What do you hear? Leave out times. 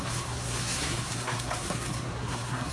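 Steady low hum inside an N700S Shinkansen car.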